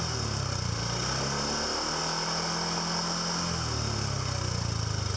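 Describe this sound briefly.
Yamaha NMAX 125 scooter's single-cylinder engine idling steadily through its exhaust.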